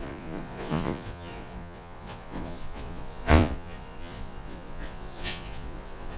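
Nissan 370Z's driver's door shut once with a solid thud about halfway through. Softer knocks come before it and a sharp click after.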